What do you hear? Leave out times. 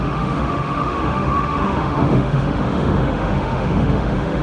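Interior running noise of a C751B MRT train: a steady rumble from wheels and track with an electric traction motor whine.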